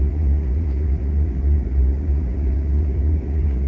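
Steady low background rumble, strongest at the very bottom of the range, with nothing else standing out.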